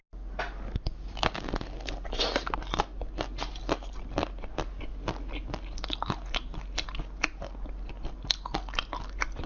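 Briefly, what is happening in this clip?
Close-miked biting and chewing of a mango-shaped treat with a green shell and orange inside, full of rapid small crunching crackles over a steady low hum.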